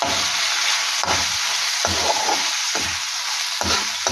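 Masala-coated mutton heart pieces sizzling in oil in a black wok. A slotted metal spoon stirs and scrapes them around in repeated strokes, roughly one every half second to a second. This is the bhuna stage, fried until the oil rises to the top.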